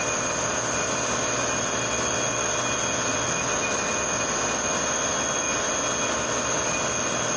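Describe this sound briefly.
CNC vertical mill drilling an oil gallery into a billet aluminium big-block Ford engine block.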